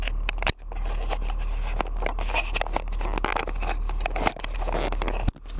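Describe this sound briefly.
Heavy snow-clearing machine's engine running steadily under load, with irregular scraping and crackling clicks as its front end works through packed snow.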